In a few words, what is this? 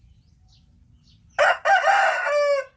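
rooster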